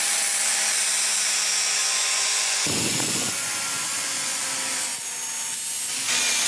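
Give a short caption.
Angle grinder running with a sanding disc on the steel kukri blade: a steady motor whine over a grinding hiss.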